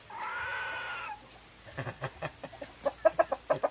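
A domestic animal's call, held for about a second near the start. It is followed in the second half by a quick run of short, sharp sounds, louder than the call.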